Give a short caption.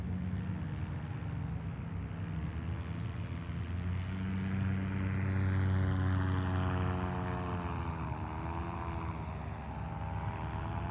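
Small propeller engines of paramotors and an ultralight aircraft running steadily at power, broken by two brief gaps.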